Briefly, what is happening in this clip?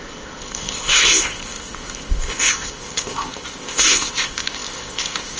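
A person eating.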